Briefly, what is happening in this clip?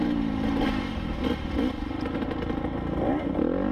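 Enduro motorcycle engine ridden hard on a rough dirt track, its pitch rising and falling over and over as the throttle is opened and closed and the gears change, heard from the rider's helmet camera.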